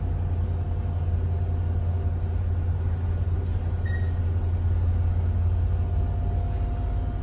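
Dover Traditional elevator car travelling up between floors: a steady low hum of the moving car, with one brief high beep about three and a half seconds in.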